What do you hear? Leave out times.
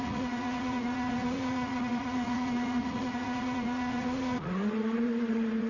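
Drift car's engine held at high, steady revs while the car slides sideways with its tyres squealing.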